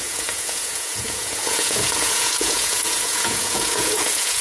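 Chopped onions, green chillies and tomato pieces sizzling in hot oil in a frying pan. About two seconds in the sizzle grows louder as a spatula stirs them, with light clicks of the spatula against the pan.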